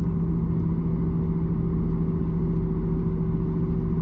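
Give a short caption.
Cabin noise of a Boeing 737-800 taxiing, its CFM56-7B engines running as a steady low rumble heard from a seat over the wing.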